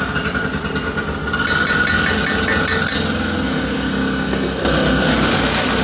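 A red plastic measuring spoon tapped rapidly against a stainless steel saucepan, about eight quick clicks in a second and a half, knocking out ground cinnamon. About four and a half seconds in, a soft steady rustling begins.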